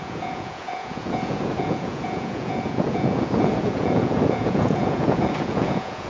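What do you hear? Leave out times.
JR 115 series electric train coming closer.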